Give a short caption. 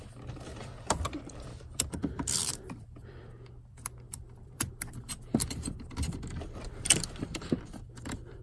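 Hand ratchet clicking as new 13 mm bolts are run into a steering lock housing.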